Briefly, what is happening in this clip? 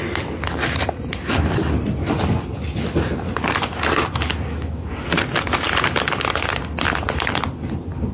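Plastic packaging bags of squishy toys crinkling and crackling as they are handled, with sharp crackles coming and going at irregular moments.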